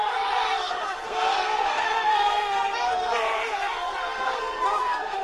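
A crowd of football fans cheering and shouting, many voices at once with long held yells, celebrating a goal.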